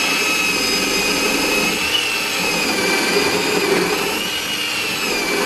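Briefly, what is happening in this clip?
Bosch bench drill press running steadily with a wood drill bit, boring a row of holes into a wooden strip. The motor's whine is joined by a lower note that comes and goes as the bit cuts into the wood, with a few light knocks.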